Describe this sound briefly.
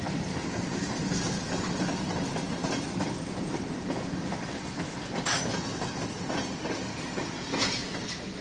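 Freight train of covered hopper cars rolling past close by: a steady rumble of steel wheels on the rails with irregular clicks and clacks as the wheels pass over the track.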